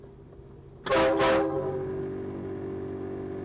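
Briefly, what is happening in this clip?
Nathan Airchime K3 train horn fitted to a Scion xB, heard muffled from inside the closed cabin.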